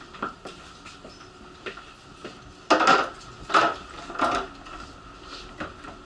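Clicks, knocks and clatter of people and bags moving through a stopped train car, with three louder rough scraping rustles about three, four and four and a half seconds in.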